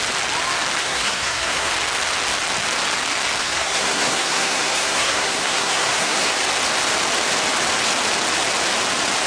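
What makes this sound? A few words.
rain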